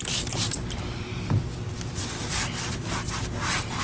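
Rag rubbed back and forth over a plastic vacuum tool caddy, wiping it clean in repeated scratchy strokes, with a single knock about one and a half seconds in.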